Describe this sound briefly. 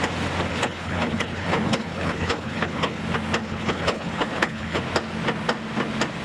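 Hitachi ZX870 LCH excavator's heavy diesel engine and hydraulics running steadily under load while loading a tipper truck.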